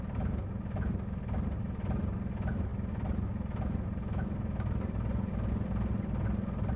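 Vehicle engine idling steadily, a continuous low hum.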